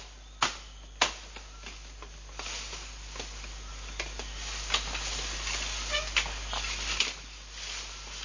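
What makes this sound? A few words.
bamboo cutting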